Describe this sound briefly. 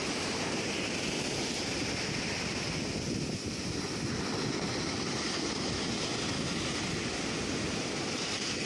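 Rough sea surf.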